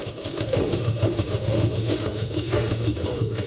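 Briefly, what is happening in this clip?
Sewing machine stitching a seam along the zipper of a fabric pouch.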